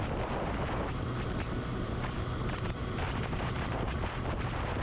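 Wind buffeting the microphone on a moving motorcycle, with the Kawasaki ZX-6R's inline-four engine running underneath at a steady cruising speed.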